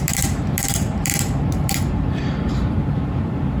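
A depth micrometer's ratchet thimble clicking as the spindle is turned down onto a gauge block to take a reading. There are a handful of sharp clicks in the first two seconds, then it goes quiet.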